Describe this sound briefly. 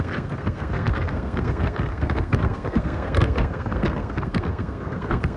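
Wind buffeting the microphone over the running noise of a moving bus, with frequent short rattles and knocks.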